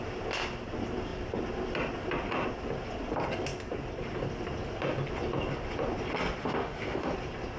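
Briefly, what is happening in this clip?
Phillips screwdriver working the small screws out of a 1967 Mustang's metal instrument cluster and bezel, with irregular sharp metallic clicks and clinks as the screws, tool and cluster are handled on a tabletop.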